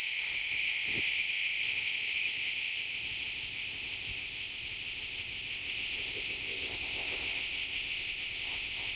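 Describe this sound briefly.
A dense chorus of many cicadas singing in the pine trees: a very loud, steady, shrill buzz that never breaks.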